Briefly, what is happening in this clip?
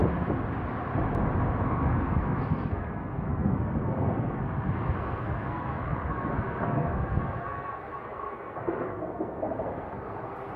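Low rumble of passing vehicles.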